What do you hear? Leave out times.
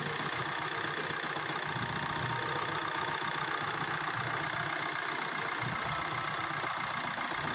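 Maruti Suzuki Swift's diesel engine idling steadily with an even clatter, running after a new timing chain set was fitted to cure its misfire.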